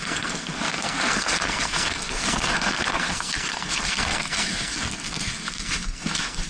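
Wrapping crinkling and rustling in irregular bursts as a package is being opened, busiest around the middle.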